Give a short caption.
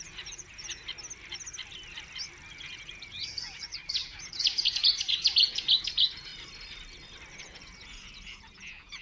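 Small songbirds singing rapid, chirping phrases in three loud bursts.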